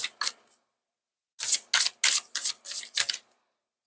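A deck of oracle cards being shuffled by hand: two papery slaps at the start, then a quick run of about six more, roughly three a second.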